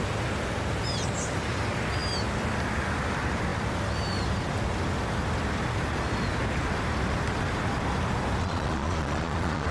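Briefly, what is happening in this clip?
Chevrolet Suburban's V8 engine idling steadily, a low hum.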